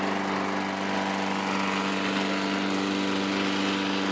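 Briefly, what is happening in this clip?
Craftsman 6.5 hp single-cylinder gas lawnmower engine being started.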